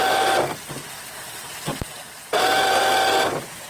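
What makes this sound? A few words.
RC boat motor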